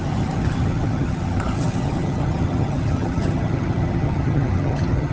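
Steady low background rumble and hum inside a parked car's cabin, with a few faint ticks.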